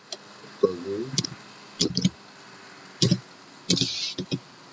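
Slow keystrokes on a computer keyboard: about five sharp, separate clicks, spaced half a second to a second apart, as letters are typed one at a time.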